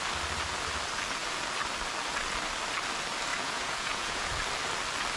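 Heavy monsoon rain falling steadily: a dense, even hiss.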